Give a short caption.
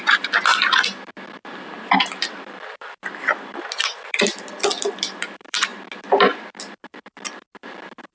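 Packaging of an M-seal epoxy putty pack being handled: the small cardboard box opened and the putty's wrapper peeled off, in scattered short rustles and clicks.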